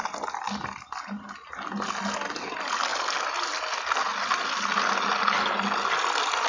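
Water from a hose pouring in a stream into a plastic basin, filling it. The steady splashing builds up about one and a half seconds in and then runs evenly.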